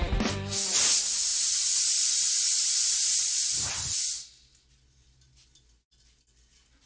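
A loud, steady hiss of smoke blasting out, opening with a sharp burst about a second in and cutting off suddenly after about three seconds, followed by faint room tone.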